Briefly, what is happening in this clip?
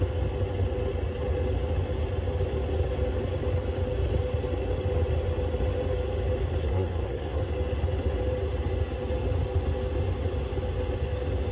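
Steady rumble and hiss in the cab of a 1975 Crown Metal Products propane-fired 24-inch gauge steam locomotive with its fire lit, with no exhaust beats.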